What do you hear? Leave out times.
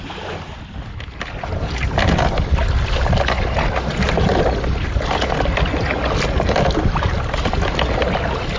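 Water sloshing and splashing against a fishing kayak's hull on choppy sea, with wind on the microphone.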